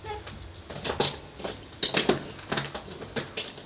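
A pet scratching at a chair, a run of short, irregular scrapes and clicks.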